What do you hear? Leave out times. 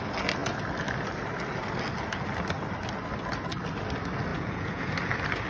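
Electric model train running past: a steady rolling rumble from the motor and wheels on the track, with many sharp, irregular clicks.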